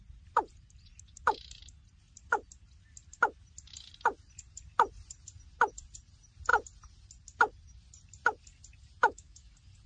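Water cock (Gallicrex cinerea) calling: a steady series of about a dozen deep notes, each falling sharply in pitch, a little faster than one a second.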